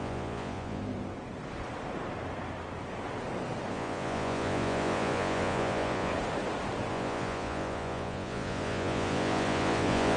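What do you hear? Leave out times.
Sea waves breaking and washing up a shingle beach.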